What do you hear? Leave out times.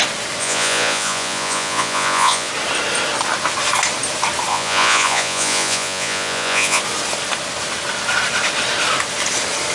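Small parts handled and fitted by hand: scattered light clicks and rubbing.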